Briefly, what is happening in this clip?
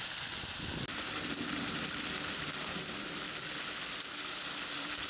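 Park fountain spray falling back into the pond: a steady, dense hiss like heavy rain, picked up close by a camera's built-in microphone.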